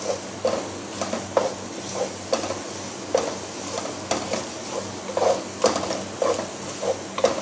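Wooden spoon stirring and scraping a crumbly milk-cake mixture as it roasts in ghee in a nonstick pan: irregular scrapes and knocks about twice a second. A faint steady low hum runs underneath.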